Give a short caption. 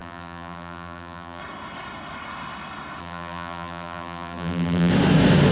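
Airbus A380's four Rolls-Royce Trent 900 turbofans at taxi power: a steady whine made of many tones.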